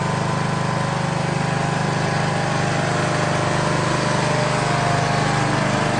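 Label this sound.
lawn mower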